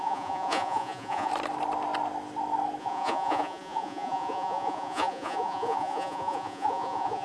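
Small plastic plant pots set down in a clear plastic container with a wire rack, giving a few sharp clicks, the strongest about half a second in and halfway through. Behind them a bird coos over and over, the calls coming in a quick repeating run from about halfway through.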